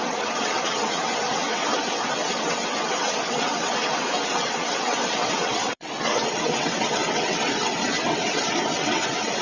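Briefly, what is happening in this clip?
Heavy rain falling steadily, drumming on a zinc sheet roof overhead.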